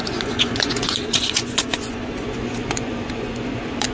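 Folded paper sticky notes crinkling and clicking as they are handled and drawn from a glass jar: a quick cluster of crisp crackles over the first two seconds, then a few single clicks. A faint steady hum runs beneath.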